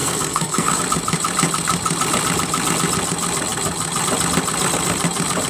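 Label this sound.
sewing machine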